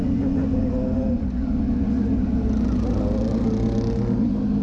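Motorcycle engine running steadily while riding, its pitch drifting slightly up and down, with a hiss swelling around the middle.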